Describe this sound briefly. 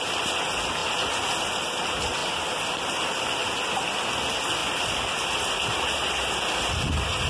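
Heavy rain falling steadily on vegetation and open ground, a dense even hiss.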